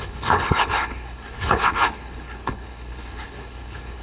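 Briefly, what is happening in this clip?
Chef's knife dicing an onion on a wooden cutting board.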